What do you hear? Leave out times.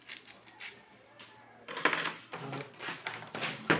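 Small metallic clicks and rattles of a doorknob lockset being handled, with plastic packaging crinkling.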